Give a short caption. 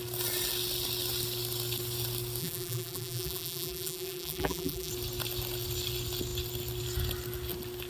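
Microwave oven transformer humming steadily under a dead short through its single-turn secondary, while the iron piece clamped across it sizzles and crackles as it melts and boils.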